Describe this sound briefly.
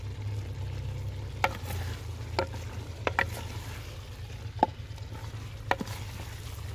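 Diced carrots and peas sizzling in oil and masala in a clay handi while a wooden spoon stirs them, knocking irregularly against the pot's clay sides.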